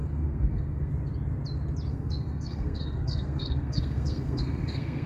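A songbird singing a run of about a dozen short, high, falling notes, about three a second, over a low steady rumble.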